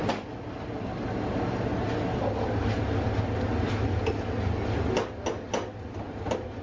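Steel ladle knocking sharply against an aluminium stockpot of pork bone broth as it stirs, four knocks in quick succession a little past halfway. Under it is a steady low kitchen rumble.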